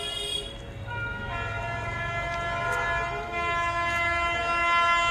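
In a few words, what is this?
train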